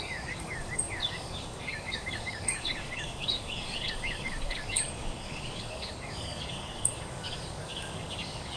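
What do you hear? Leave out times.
Small woodland songbirds calling and singing, with quick runs of repeated chirps and trills, over a low steady rumble.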